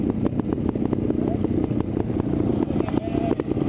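Trial motorcycle engine idling close by, a steady low running dense with small uneven ticks.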